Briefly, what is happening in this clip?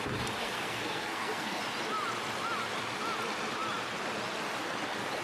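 Steady rushing of running water.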